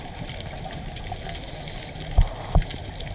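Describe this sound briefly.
Underwater recording of scuba breathing.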